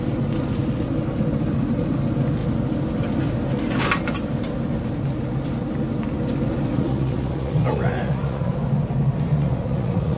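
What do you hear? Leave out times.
Pellet smoker running with a steady hum, with a few sharp clinks of a metal spatula against the grill grate as the meat is lifted off.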